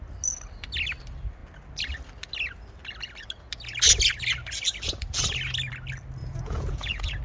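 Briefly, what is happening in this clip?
Budgerigars chirping.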